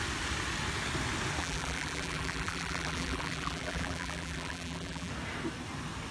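Ribeye steaks sizzling on a grill rack over wood coals: a steady hiss with a couple of small pops.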